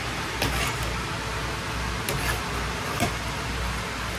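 Three light clicks, as of kitchen utensils tapping a cooking pot, over a low steady hum.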